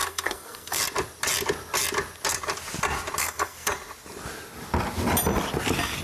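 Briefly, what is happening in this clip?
Two open-end wrenches clinking and scraping against a steel nut and bracket as the pivot bolt on a Camso UTV 4S1 front track's angle-of-attack adjuster is tightened, in a run of irregular metallic clicks.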